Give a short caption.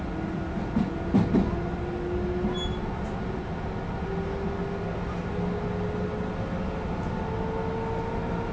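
MT64 traction motors of a JR West 221 series train, heard from inside the motor car, growling with a steadily rising whine as the train gathers speed. The rumble of the wheels on the rail runs under it.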